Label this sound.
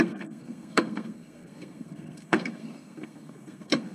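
wire cutters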